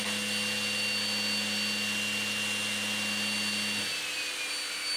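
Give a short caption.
Laguna Fusion 3 cabinet saw running, its blade finishing a rip through a thin strip of wood.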